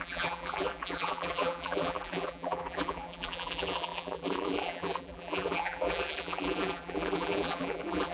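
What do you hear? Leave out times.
Close-miked crunching and chewing of hard ice and foam ice coated in green powder, two eaters' sounds layered together into a dense, continuous crackle of bites.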